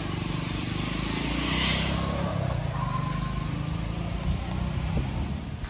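A motor vehicle engine running steadily in street traffic.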